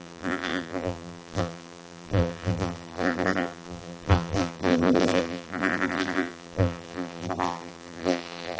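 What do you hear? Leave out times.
Small kitchen knife cutting into a bell pepper, with peppers knocked and set down on a hard countertop.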